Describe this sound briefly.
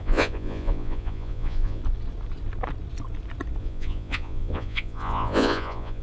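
Close-miked eating: a person chewing and biting food.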